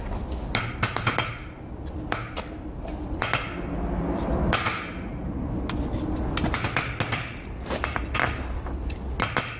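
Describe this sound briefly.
Hand hammer striking a red-hot padlock Damascus knife blade on a steel anvil.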